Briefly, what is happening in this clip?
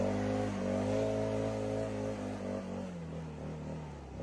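Handheld leaf blower running.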